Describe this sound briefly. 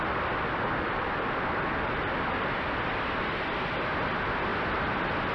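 Steady, loud rush of wind and motor noise on the onboard camera microphone of an FPV model aircraft in flight, with a faint steady whine under it.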